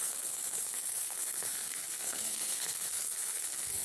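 Thin chicken breast fillets searing in hot oil in a stainless-steel frying pan: a steady, high sizzle with many small scattered crackles.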